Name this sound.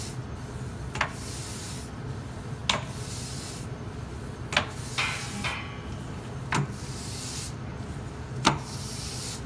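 oven brush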